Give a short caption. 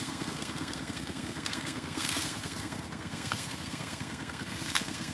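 Small engine of a water pump running steadily, with dry branches crackling and scraping as they are dragged off a brush pile.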